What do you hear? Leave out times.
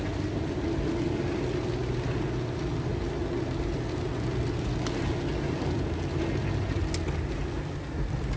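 A car's engine and road rumble heard from inside the cabin while driving.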